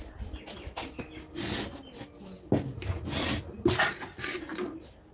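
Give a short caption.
Aluminium cooking pot and steel plate lid knocking and clinking as they are handled on a stone counter.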